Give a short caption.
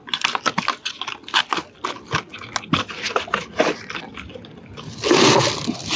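Plastic litter and a rubbish bag being handled during litter picking: a run of sharp crunches and clicks.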